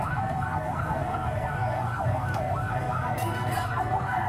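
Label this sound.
siren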